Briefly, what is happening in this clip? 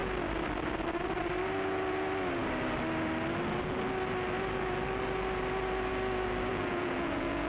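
Racing quadcopter's brushless motors and propellers buzzing.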